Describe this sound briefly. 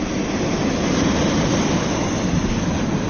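Small Mediterranean waves breaking and washing up a dark sand and pebble beach, foaming around rocks at the shore.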